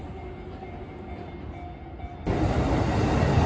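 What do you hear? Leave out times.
Electric commuter train passing close by at a level crossing, a loud steady rumble of wheels on rails.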